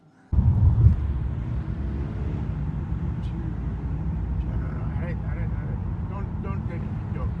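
Road and engine rumble inside a moving car, starting abruptly about half a second in and cutting off just before the end, with faint voices in the latter half.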